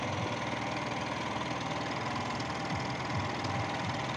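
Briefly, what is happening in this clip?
An engine running steadily at idle, with no change in speed.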